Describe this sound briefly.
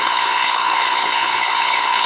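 Sandpaper rubbed by hand over a filler-coated car door panel, in quick runs of back-and-forth strokes.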